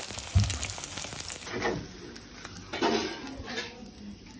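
An egg sizzling as it fries in oil on a flat pan, with a knock about half a second in and a spatula scraping on the pan as the egg is lifted off.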